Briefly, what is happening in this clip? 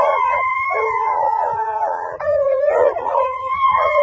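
Several hunting dogs baying and howling over an armadillo they are holding down. The calls are loud and come one after another, often overlapping, with only brief gaps.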